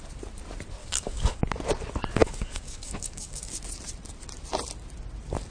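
Scattered light clicks and scuffs at irregular intervals, heaviest in the first half, over a low steady background hiss.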